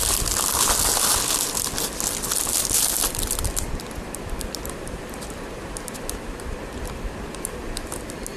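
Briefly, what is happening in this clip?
Bubble wrap, clear plastic and paper packaging crinkling as it is handled and unwrapped.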